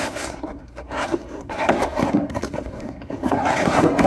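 Plastic-sleeved trading cards rustling and scraping against each other and the cardboard box as a stack is handled, with a couple of light clicks.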